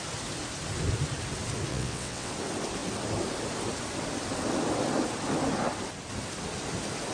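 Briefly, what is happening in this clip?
Steady hiss like falling rain.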